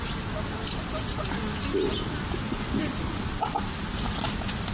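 Chickens clucking faintly now and then, with two short, slightly louder clucks about three and a half seconds in and a few light ticks between; otherwise near silence.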